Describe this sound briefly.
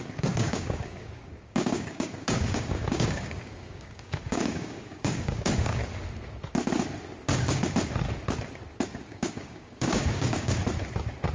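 Aerial fireworks display in a dense barrage.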